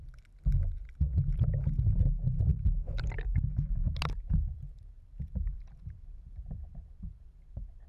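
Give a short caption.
Underwater sound through a camera housing.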